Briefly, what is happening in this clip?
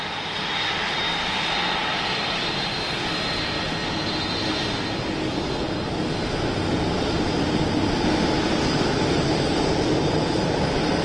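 Airbus A330-300 airliner taxiing, its twin jet engines running at low taxi power: a steady jet rush with a high whine over it.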